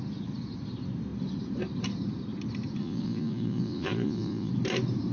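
A few light clicks and taps of a small plastic toy tricycle and a mini ball-jointed doll being handled on a wooden tabletop, the sharpest about four and a half seconds in, over a steady low background rumble.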